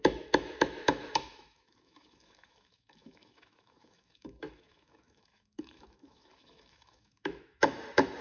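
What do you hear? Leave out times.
Tongs stirring wet, saucy macaroni and cheese in a nonstick cooking pot: sticky squelching with the tongs clicking against the pasta and pot, in several bursts with pauses between.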